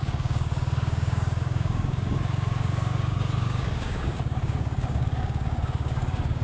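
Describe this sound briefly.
Motorcycle engine running steadily, a low even throb.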